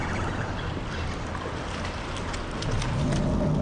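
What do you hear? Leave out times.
A hooked steelhead thrashing and splashing at the water's surface during the fight, over steady river water and wind noise on the microphone.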